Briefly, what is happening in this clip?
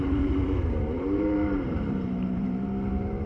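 Arctic Cat Tigershark jet ski's two-stroke engine running under way.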